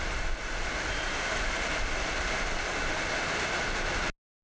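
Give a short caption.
Hanshin 5500 series electric train heard from the front cab.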